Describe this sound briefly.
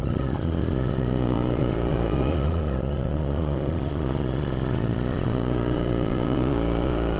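Royal Enfield Interceptor 650's parallel-twin engine running under way.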